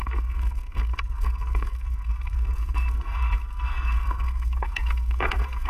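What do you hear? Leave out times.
Mountain bike ridden over a bumpy dirt trail, heard through the riding camera's microphone: a heavy low rumble of wind and vibration, with frequent knocks and rattles from the bike over bumps.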